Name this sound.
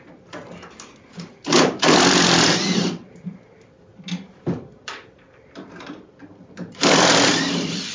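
impact driver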